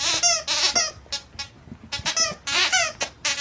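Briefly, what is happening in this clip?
Squeaky plush dog toy squeaking over and over as puppies chew and tug it.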